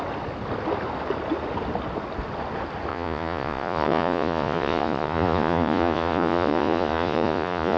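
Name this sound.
waves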